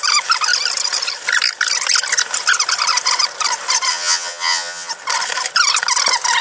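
Plastic bags and packaging crinkling and rustling continuously as kit is handled and unpacked, a dense run of sharp crackles.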